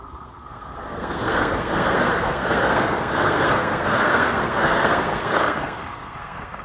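Electric passenger train passing over a level crossing: a rush of wheel and rail noise builds, peaks with a rhythmic clatter of wheelsets about every two-thirds of a second, then fades. The crossing's warning signal sounds steadily under it.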